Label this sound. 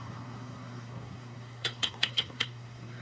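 lipstick tube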